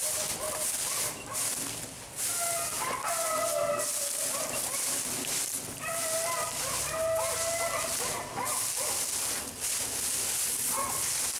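Beagles baying on a rabbit's trail, drawn-out bawling notes that come twice in long runs in the middle and again faintly near the end. Brush crackles and rustles close by throughout.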